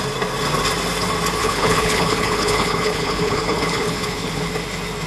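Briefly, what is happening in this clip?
Kioti RX7320 tractor's diesel engine running as the tractor works a gravel driveway with its loader bucket down, with gravel scraping under the bucket.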